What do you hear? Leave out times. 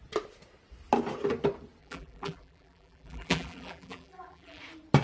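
Plastic and ceramic handling clatter.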